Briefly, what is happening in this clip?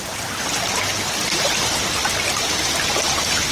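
Shallow tidal river water trickling and lapping among stones at the water's edge, a steady wash dotted with small splashes and drips.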